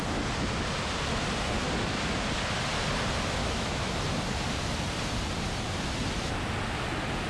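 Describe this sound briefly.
Large waterfall: heavy whitewater pouring over rock with a loud, steady rush.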